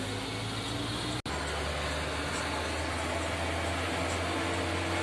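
Bus engine running steadily under load while climbing a hill road, a low drone heard inside the cabin with road noise. The sound cuts out for an instant about a second in, and the low drone comes back stronger.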